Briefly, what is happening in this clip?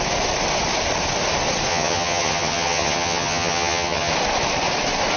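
Storm wind gusting hard, buffeting the microphone.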